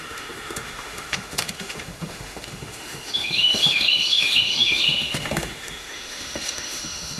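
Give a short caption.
Golden retriever puppies' paws and claws pattering and clicking on a wooden deck.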